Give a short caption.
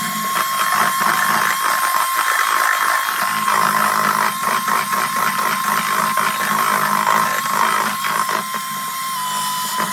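Small electric mixer whisking egg whites to stiff peaks for meringue: a steady motor whine with the beaters rattling against the bowl.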